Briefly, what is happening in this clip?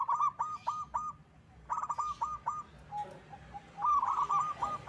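Zebra dove (perkutut) cooing.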